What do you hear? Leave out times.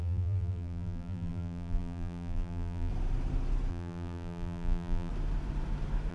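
1965 Ford Fairlane's 289 V8 heard from inside the cabin on the road.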